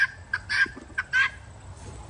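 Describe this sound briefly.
Poultry calling.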